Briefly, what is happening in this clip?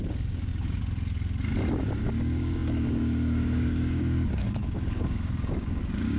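Can-Am Maverick X3 side-by-side's engine running under load, the revs rising and falling several times, with knocks and rattles throughout.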